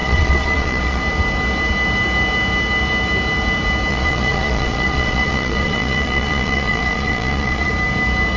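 Dutch automatic level-crossing warning bells ringing steadily with the barriers down, a high metallic ringing that does not let up, over a low rumble.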